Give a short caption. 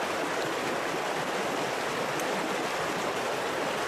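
Steady rushing of a stream, an even noise that does not change.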